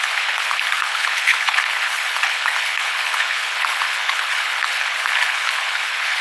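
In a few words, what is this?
trail camera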